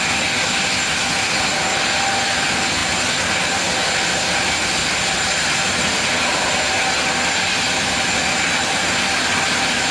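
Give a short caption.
Boeing 777-200's twin jet engines running at taxi power as it moves onto the runway before departure: a steady jet whine over a rushing noise.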